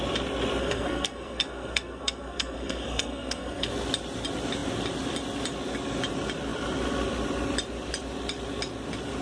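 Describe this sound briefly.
Boat engine running steadily under way, with a fast, even knocking beat and rattling over a low hum.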